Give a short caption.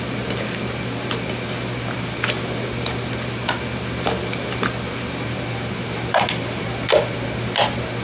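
Fingers pressing and poking sticky slime (clear slime mixed with eyeshadow), air pockets popping with sharp clicks.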